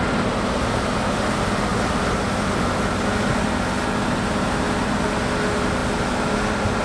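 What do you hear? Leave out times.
Claas Trion 720 combine harvester, its 367 hp Cummins engine and threshing gear running steadily while cutting winter barley: a continuous drone with several held tones.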